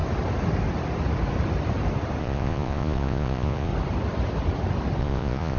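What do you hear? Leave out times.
Waterfall.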